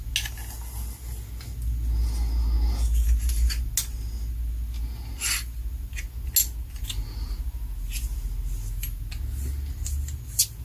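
Black metal flashlight parts being handled and put together: the tail cap with its notched ring is fitted and screwed onto the body. There are scraping sounds and a few sharp metallic clicks over a low steady hum.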